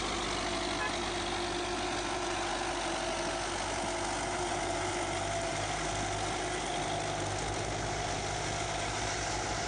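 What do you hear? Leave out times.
Belarus 892.2 tractor's turbocharged diesel engine running steadily under load while pulling a disc plough through the soil.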